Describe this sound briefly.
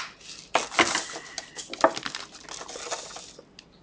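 Small plastic resin drills rattling and rustling in a plastic diamond-painting drill tray as it is handled, with a few sharp clicks.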